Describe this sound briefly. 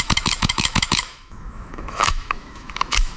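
Gas-blowback airsoft pistol fired in semi-automatic as fast as the trigger is pulled.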